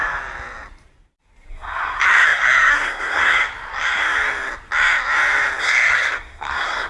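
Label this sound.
rook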